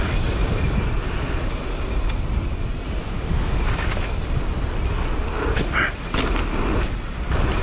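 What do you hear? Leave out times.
Wind rushing over the microphone and a mountain bike's tyres rolling over a gravel trail at speed, with knocks and rattles from the bike hitting bumps, several sharp ones scattered through the run.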